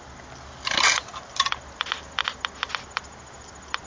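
Geiger counter clicking irregularly as its Eberline HP-260 pancake probe is held against a cinder block. The clicks come at a low, near-background rate of about 150 to 200 counts per minute. There is a short burst of noise about a second in.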